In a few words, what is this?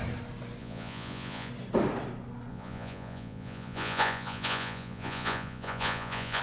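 cordless drill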